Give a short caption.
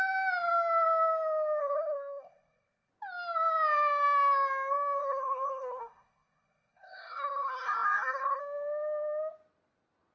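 A man imitating animal calls with his voice: four long, high-pitched calls, each falling in pitch.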